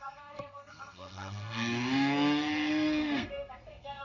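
One long, loud animal call lasting about two and a half seconds. It rises in pitch, holds, then drops sharply and cuts off.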